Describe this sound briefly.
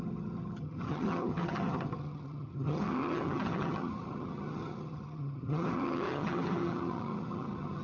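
Lamborghini Urus S twin-turbo 4.0 L V8 through an Akrapovic titanium exhaust.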